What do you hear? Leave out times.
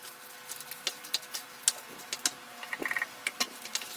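Wooden spoon stirring and mashing a thick potato and tuna mayonnaise in a stainless steel pot, with irregular clicks and taps of the spoon against the pot.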